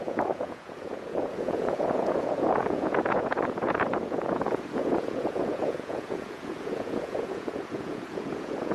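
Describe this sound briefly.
Wind buffeting the camera's microphone in uneven gusts.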